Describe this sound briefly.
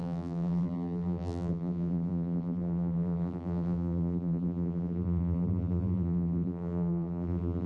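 BMW car engine accelerating hard and revving, its pitch climbing and dropping back again and again as it changes gear.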